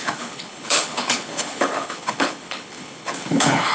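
Plastic clicks and light knocks from a laptop's casing and battery latch being worked by hand to get the battery out: one sharp click at the start, then scattered lighter clicks.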